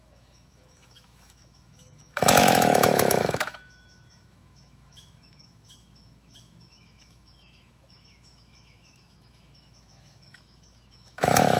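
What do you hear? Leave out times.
McCulloch Pro Mac 605 58cc two-stroke chainsaw engine being pull-started.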